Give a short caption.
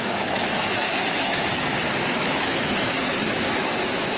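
Track bicycles' tyres rumbling on the wooden velodrome boards, with the hum of a disc wheel.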